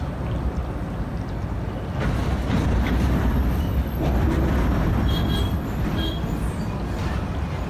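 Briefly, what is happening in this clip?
Street traffic noise.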